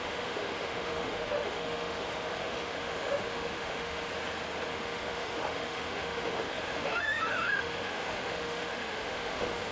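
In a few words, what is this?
heavy machinery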